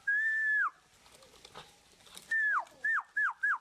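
A person whistling to call a dog: one long whistle that drops in pitch at its end, then a falling whistle and three short, quick falling whistles near the end.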